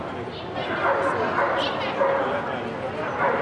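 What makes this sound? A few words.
dog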